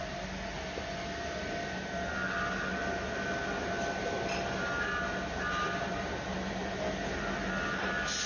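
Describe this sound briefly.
Okuma Multus B200 II CNC turn-mill machining center running, with a steady mechanical hum and a whine that comes and goes. Five short bursts of hiss break through.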